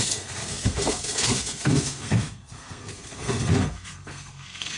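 Knocks and clunks of groceries being packed into a full fridge-freezer, several in a row, the loudest about three and a half seconds in.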